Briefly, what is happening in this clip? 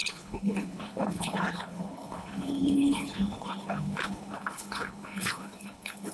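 Close-miked mouth sounds of people eating fried chicken with their hands: irregular biting, chewing and lip smacks with scattered wet clicks.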